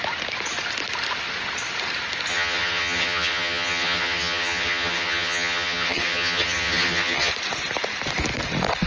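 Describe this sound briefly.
Footsteps through straw mulch and grass.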